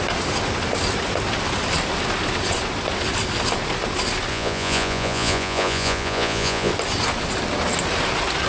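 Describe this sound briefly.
Schrade Frontier SCHF42D knife blade shaving and scraping wood in short, irregular strokes.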